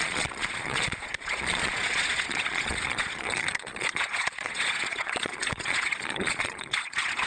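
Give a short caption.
Whitewater rapids rushing loudly past a kayaker's helmet-mounted camera.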